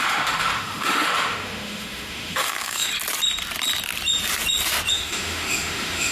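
Fresh banana stem being cut with a knife and its fibrous outer sheaths torn off: a crunching tear near the start, then a run of sharp snaps and cracks from about two and a half seconds in, lasting about two seconds.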